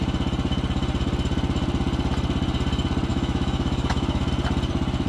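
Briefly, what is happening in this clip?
The sawmill's 14 hp gas engine idling steadily with no cut under way.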